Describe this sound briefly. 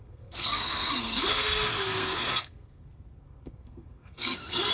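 DeWalt cordless drill boring screw holes through a doorbell mounting bracket into door trim. There are two runs of motor whine.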